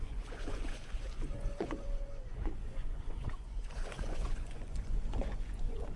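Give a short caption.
Wind buffeting the microphone on an open bass boat, with waves slapping the hull and scattered short clicks and knocks throughout.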